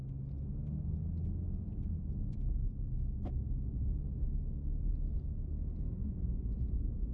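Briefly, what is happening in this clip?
Car engine and tyre rumble heard from inside the cabin while driving slowly.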